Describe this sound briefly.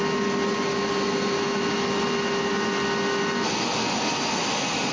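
Turbine aircraft engines running on a flight line.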